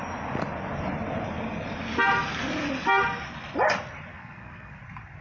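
A vehicle passing with two short horn toots about a second apart, then a brief sound that sweeps sharply up in pitch.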